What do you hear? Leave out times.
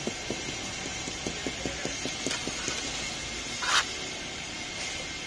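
Steel trowel working wet concrete in a roof-tile mould. A run of faint gritty ticks comes first.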